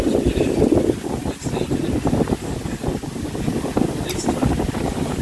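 Low, irregular rumble of air buffeting the phone's microphone, with no clear event standing out.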